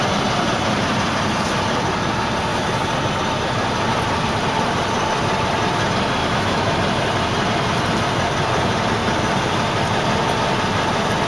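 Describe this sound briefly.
A truck engine idling with a steady, even drone, heard from inside the cab.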